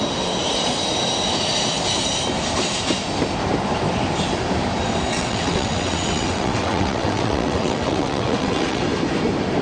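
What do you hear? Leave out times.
Freight cars rolling past on curved track: a steady rumble of steel wheels on rail, with a few thin, high wheel squeals from the curve now and then. The loudness dips briefly late on before the rumble picks up again.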